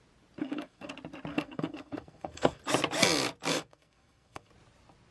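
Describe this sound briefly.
Cordless drill/driver driving the mounting screws that fasten an electrical outlet into its box, with the clutch dialed back low. It runs in several bursts.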